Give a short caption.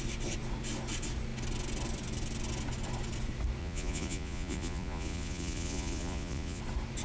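Pencil scratching across paper in short, irregular strokes as a drawing is sketched.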